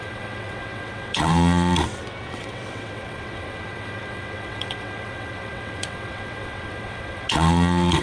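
Electric desoldering gun's built-in vacuum pump triggered twice, each time a short loud buzz of under a second, about six seconds apart, sucking molten solder out of a through-hole joint. A steady low hum with a faint high whine runs underneath.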